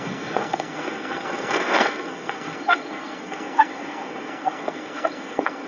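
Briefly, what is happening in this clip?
Hand-tool work on a wooden bench frame: irregular sharp clicks and knocks, three of them louder, with short squeaky creaks in between.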